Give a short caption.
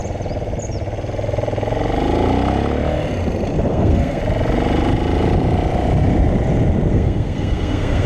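Motorcycle engine running as the bike rides along a street.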